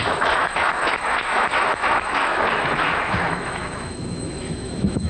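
Audience applauding, a dense patter of claps that dies away over about four seconds, followed by a couple of brief knocks about four and a half seconds in.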